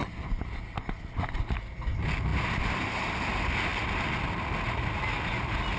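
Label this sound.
wind noise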